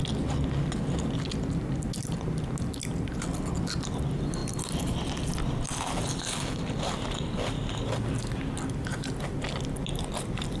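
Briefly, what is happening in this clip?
Close-miked eating of crunchy sweets.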